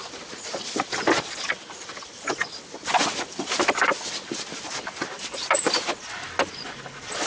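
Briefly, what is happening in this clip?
Scattered light knocks and clicks with short scratchy strokes: a small square being set down and slid along a pallet-wood board while a pen marks lines on the wood.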